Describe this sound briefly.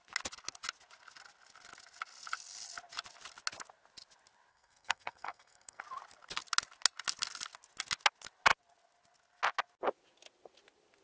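Steel parts of a small drill press vise being handled and reassembled by hand: irregular clicks and light metal knocks of parts and tools, with stretches of scraping and rubbing.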